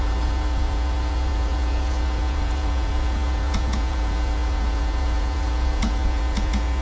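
Steady low electrical mains hum, with a handful of faint clicks in the second half.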